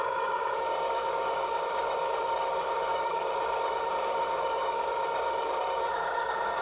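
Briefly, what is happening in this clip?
Williams O-gauge Genesis model locomotive's electric motors and gearing whirring steadily, a humming whine that holds even throughout.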